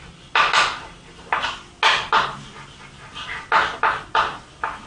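Chalk writing on a blackboard: about fifteen short scratchy strokes in quick, irregular succession, each starting sharply and fading fast.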